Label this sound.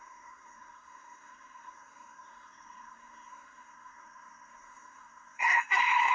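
rooster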